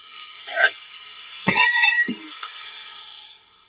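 Sound chip in a plush Fluffy three-headed dog toy playing its recorded growl when the button on its back is pressed: a faint sound a little before a second in, then a louder, sharper sound about two seconds in that fades out.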